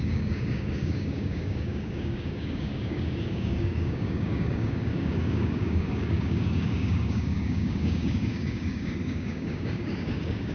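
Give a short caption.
Double-stack intermodal freight cars rolling past, a steady low rumble of steel wheels on rail.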